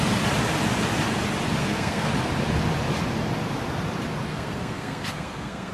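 Ocean surf at the shoreline: a steady, even wash that slowly grows fainter.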